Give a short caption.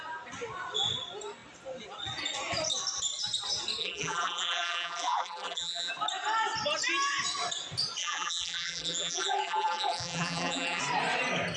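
A basketball being dribbled on a hard court, a run of short bounces.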